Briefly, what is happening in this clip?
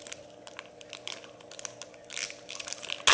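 Trading-card pack wrapper crinkling as it is torn open and handled.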